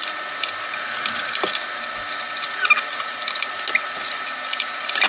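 Scissors snipping across the corners of a paper cover: a run of quick, irregular sharp clicks from the blades, with paper being handled on the mat near the end.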